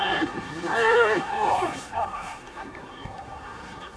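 Men shouting across a football pitch: several loud calls in the first two seconds, then a few fainter ones.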